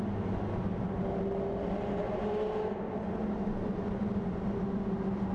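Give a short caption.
Lamborghini Gallardo V10 with a hybrid Capristo and IPE aftermarket exhaust accelerating hard in a road tunnel.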